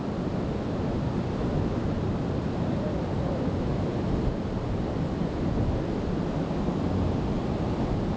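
Steady rushing noise of river water, with wind on the action camera's microphone.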